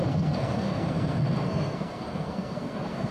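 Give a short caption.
Narrow-gauge train's coaches running on the rails past and away, a low rumble of wheels on track that fades steadily as the train moves off.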